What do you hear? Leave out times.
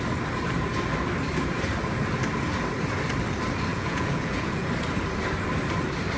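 Lineshaft machinery running steadily.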